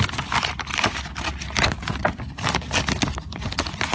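A clear plastic sleeve crinkling and rustling against a sketchbook's kraft-paper cover as it is slid on by hand, a run of irregular small crackles and scrapes.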